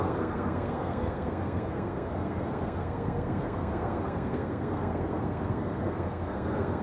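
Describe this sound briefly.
Steady low engine drone under outdoor background noise.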